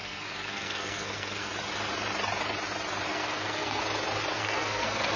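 Small helicopter's engine and rotor running steadily as it settles down to land, the noise growing slightly louder over the few seconds.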